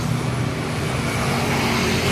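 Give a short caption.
Steady low hum of a motor vehicle engine running nearby.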